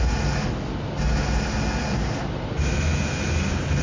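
Stepper motors of a CNC-converted Optimum benchtop mill driving the axes under jog: a hissing whine with a steady high tone, running in several short moves with brief pauses between them.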